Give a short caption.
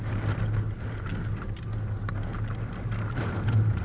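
Steady low rumble with faint knocks of a tennis ball being bounced on a hard court before a serve.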